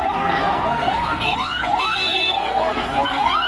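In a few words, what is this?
siren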